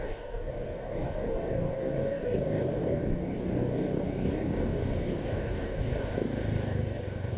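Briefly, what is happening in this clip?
Steady road and engine noise of a car driving, a continuous low hum and tyre rush, with a few brief higher swishes.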